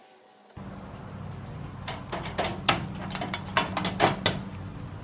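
Metal clicks and rattles from handling the wire-mesh cage trap and its parts, irregular and quick, over a steady low hum that starts abruptly about half a second in.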